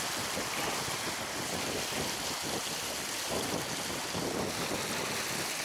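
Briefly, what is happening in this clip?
Steady rush of running water with wind buffeting the microphone.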